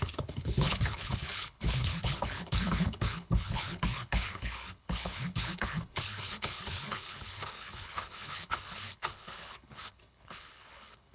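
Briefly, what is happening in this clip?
A cat clawing at the inside wall of a cardboard box: rapid scratching and scraping of claws on cardboard, with dull knocks against the box.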